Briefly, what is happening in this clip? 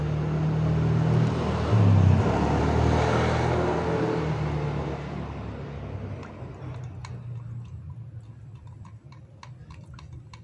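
A motor vehicle passes by.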